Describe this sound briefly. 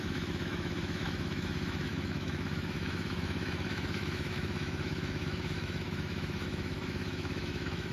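Walk-behind concrete power trowel's small gasoline engine running steadily as its blades finish a fresh concrete slab.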